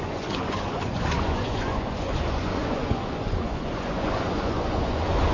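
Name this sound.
ocean waves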